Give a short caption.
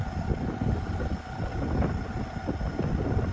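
Wood lathe running steadily under a cedar workpiece: a continuous mechanical drone with a faint steady hum on top.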